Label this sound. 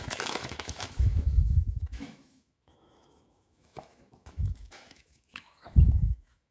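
foil packet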